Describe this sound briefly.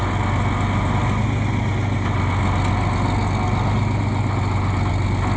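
Caterpillar D6 crawler tractor's diesel engine running at a steady speed, a constant low hum, while it pushes a heavy load.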